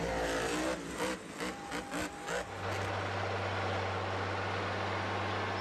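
Monster truck engines revving, the pitch rising and falling in the first seconds, then running as a steady deep drone.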